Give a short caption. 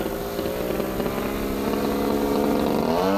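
Engine of a radio-controlled Edge 540 aerobatic model plane in flight.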